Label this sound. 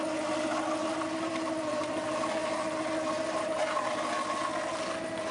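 boat engine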